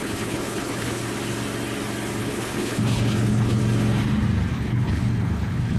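A steady low mechanical hum made of several even, unchanging tones, stepping louder about three seconds in.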